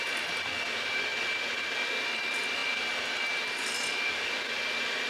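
Electric hand mixer running at a steady speed with a loud whir and a steady high whine, its wire whisk beaters whipping a thin batter in a stainless steel bowl.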